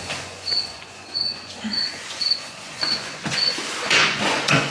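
A short, high-pitched chirp repeating just under twice a second, which stops after about three and a half seconds; then two loud, sharp noises about four seconds in.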